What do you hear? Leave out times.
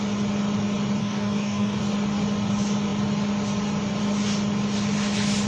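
Marker pen on a whiteboard: short squeaky, scratchy strokes coming and going as arrows and symbols are drawn, over a steady low hum.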